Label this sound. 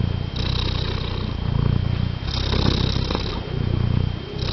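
cat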